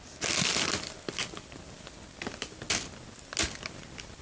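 A small lump of homemade fake snow, a damp mix of baking soda, salt and water, crunching as it is squeezed and rubbed between fingertips. There is a short crunchy rustle about half a second in, then scattered faint crackles and clicks.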